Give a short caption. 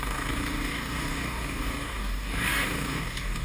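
Yamaha WR450F's single-cylinder four-stroke engine running under way on a dirt trail, its revs rising and falling with the throttle. A few sharp knocks are heard now and then.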